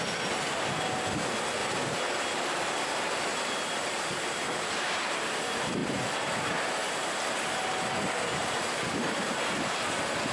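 Steady background hum and hiss, with a few faint soft knocks of a kitchen knife slicing through boiled pork onto a wooden cutting board, the clearest about five and a half seconds in.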